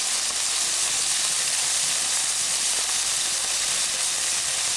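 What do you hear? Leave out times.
Minced meat sizzling in hot cooking oil in a nonstick wok, a loud steady frying hiss as the meat is stirred and broken up with a silicone spatula.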